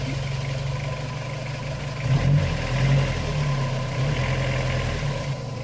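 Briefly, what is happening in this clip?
Toyota four-wheel drive's engine running steadily at low revs as it crawls up a steep rocky step.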